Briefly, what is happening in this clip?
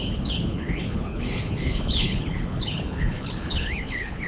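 Wild birds singing and chirping, several at once.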